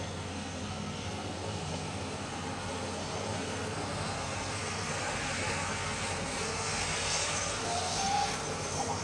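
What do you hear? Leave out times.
A De Havilland Canada Dash 8 Q300's twin turboprop engines running as the airliner taxis, mixed with the rushing spray of airport fire-truck water cannons giving it a water salute.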